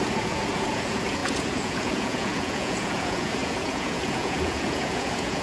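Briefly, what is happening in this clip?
River water flowing, a steady, even rushing.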